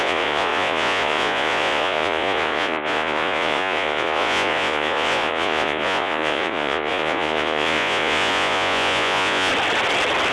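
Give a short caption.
Loud, steady rush of wind and road noise from a moving car, heard at its side window.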